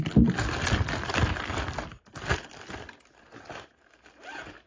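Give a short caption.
Close rustling and knocking as a phone is handled and set down.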